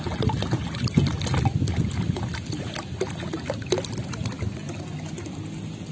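Swimming pool water splashing and lapping, with many small drips and splashes over a low, steady rumble.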